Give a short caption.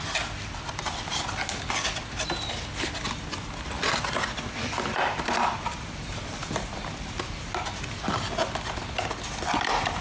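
Handling of cardboard packaging and small plastic camera parts: scattered clicks, taps and light knocks, with a few sharper knocks among them, as a GoPro Hero 7 and its accessories come out of the box.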